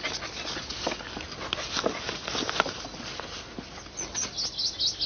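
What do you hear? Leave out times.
Crisp crinkling and crackling of a torn paper note being handled and unfolded.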